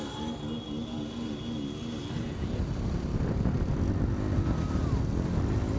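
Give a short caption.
A motor vehicle running.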